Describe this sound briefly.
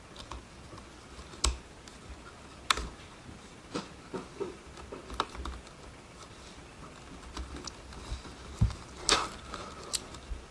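Hands handling a cardboard product box and working at its top to open it: scattered sharp clicks and taps.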